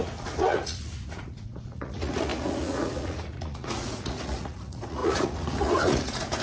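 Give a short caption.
Zippers on fabric insulated lunch bags being drawn open, in a series of short zips along with the rustle of the bags being handled.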